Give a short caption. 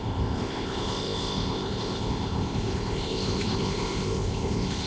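Jet engines of a Boeing 737 airliner running as it rolls along the runway, a steady hum with a held tone that grows gradually louder as the aircraft comes closer.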